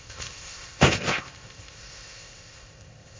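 Two loud sharp knocks about a third of a second apart, then a lighter click, over quiet room noise.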